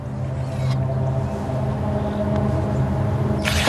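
A drone of low held tones swells slowly. Near the end comes a short hissing rip as a sharp sword blade slices through a sheet of paper.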